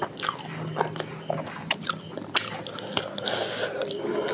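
Close-up chewing and biting of a fried alur chop (battered potato fritter), with a series of short, crisp crunches.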